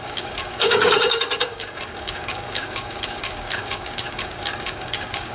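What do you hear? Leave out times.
Small metal lathe running, with a steady rapid ticking from its drive and a faint hum.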